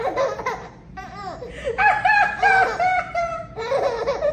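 High-pitched laughter in several bouts, with brief pauses about a second in and near the end.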